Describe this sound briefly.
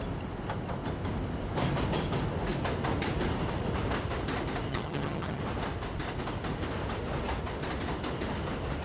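A New York City Subway L train approaching on elevated track and running past at close range. Its wheels clatter over the rail joints in a clickety-clack that grows steadily louder.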